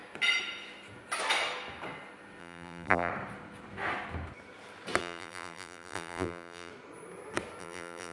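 Knife cutting through a tray of rolled baklava. The cuts come as a series of sharp knocks, roughly once a second and unevenly spaced, as the blade strikes the bottom of the aluminium pan; a few strokes leave a short rasp of the blade through the pastry.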